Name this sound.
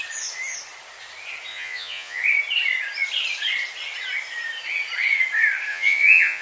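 birds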